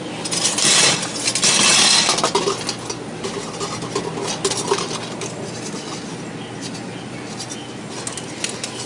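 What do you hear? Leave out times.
Thin aluminium strip cut from a soda can crinkling and clicking as it is wound around a pencil into a spiral, with light metallic clinks.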